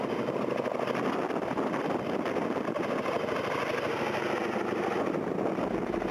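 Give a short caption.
Tandem-rotor helicopter flying overhead with a load slung on a long line: a loud, steady rotor chop.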